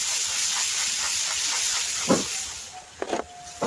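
Peacock shaking its fanned train, a loud steady rustling hiss that fades out about three seconds in. A few short thuds follow near the end.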